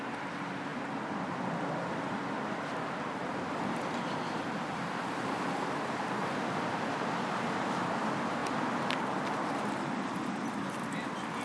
Campo Grande, Lisboa, Portugal - To the Lusófona University
Recording from a Iphone at Lusófona University.
Lisbon, Portugal, 12 January 2012